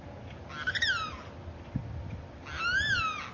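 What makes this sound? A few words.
limpkin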